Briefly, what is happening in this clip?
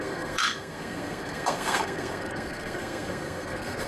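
A metal spoon scraping and tapping against a plastic tub as food is scooped out, in several short separate clatters.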